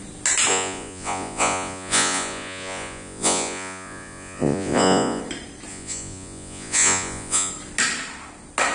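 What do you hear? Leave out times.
A metal spoon clinking and tapping against ceramic bowls and a ceramic plate while fruit is scooped and served into a fruit salad.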